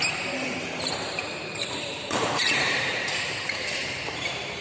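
Badminton doubles rally: sharp racket strikes on the shuttlecock about once a second, with sneakers squeaking on the court floor, loudest about two and a half seconds in.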